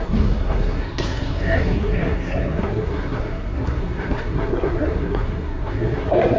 Ascolto il tuo cuore, città. I listen to your heart, city. Chapter CLIX - No fever Saturday night in the time of COVID19: Soundwalk.
"No fever Saturday night in the time of COVID19": Soundwalk.
Chapter CLIX of Ascolto il tuo cuore, città. I listen to your heart, city
Saturday, February 27th, 2021. San Salvario district Turin, walking round San Salvario district, just after my first COVID-19 vaccine.
Three months and twenty days of new restrictive disposition due to the epidemic of COVID19.
Start at 9:54 p.m. end at 10:19 p.m. duration of recording 24’48”
The entire path is associated with a synchronized GPS track recorded in the (kmz, kml, gpx) files downloadable here:
Piemonte, Italia, 27 February 2021, 21:54